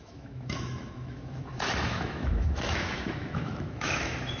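Badminton rackets striking a shuttlecock in a rally: five sharp cracks about a second apart, each echoing briefly in the sports hall, with a low thud of a footfall on the court about halfway through.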